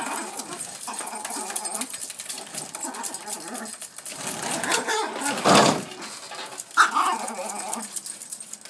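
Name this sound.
dog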